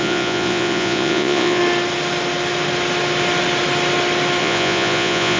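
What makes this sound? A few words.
leaf blower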